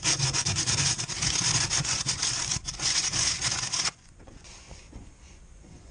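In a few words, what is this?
sanding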